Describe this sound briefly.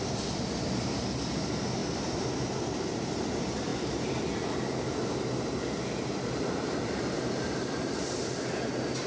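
New York City subway trains of R32 cars running through an underground station. A steady hum with several held tones comes from cars moving on the far track.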